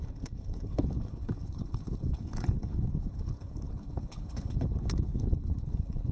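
Wind rumbling on the microphone aboard a small boat, with irregular sharp knocks and taps on the boat's hull and deck.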